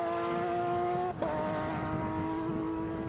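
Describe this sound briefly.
Porsche 911 rally cars' flat-six engines revving hard through the gears at full throttle. The pitch climbs, drops sharply at each gear change and climbs again.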